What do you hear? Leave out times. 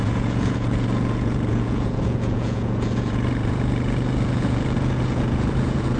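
Honda Shadow 750 Aero's V-twin engine running low and steady.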